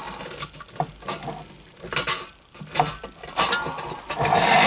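A few sharp clicks and knocks from handling the metal spring hinge of a lift-top coffee table, then a scraping rustle near the end as a plastic cable tie is pulled free from around the spring, releasing it.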